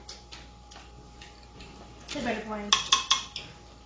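Clinks and taps of fingers and leftover shells against a ceramic plate and a glass bowl, with a few sharp ringing clinks about three seconds in. A brief voice sound comes just before them.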